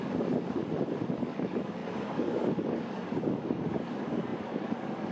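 CrossCountry Voyager diesel multiple unit running past, a steady drone from its underfloor diesel engines together with the rumble of its wheels.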